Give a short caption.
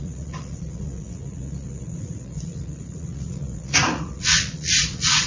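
A paintbrush stroking watered-down chalk paint onto a wooden headboard.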